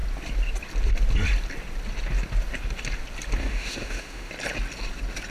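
Inflatable raft sliding off a bank into the water: the rubber hull rubbing and bumping, with water sloshing around it and wind rumbling on the action camera's microphone. A thump about half a second in is the loudest moment.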